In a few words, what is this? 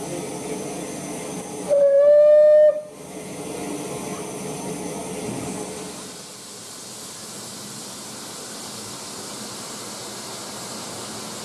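steam locomotive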